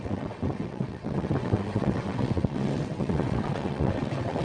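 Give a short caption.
An express train running at high speed, heard from an open coach doorway: a steady rushing roar crossed by the clickety-clack of wheels over rail joints.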